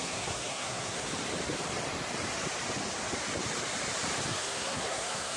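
Waterfall pouring down a rock face: a steady, loud rush of falling water.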